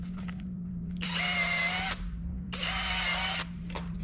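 Power drill boring into a hardwood deck board in two bursts of about a second each, its motor whining steadily under load during each.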